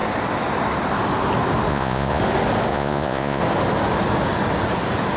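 Road traffic noise: a steady rush of passing vehicles that swells a little around the middle and eases off again.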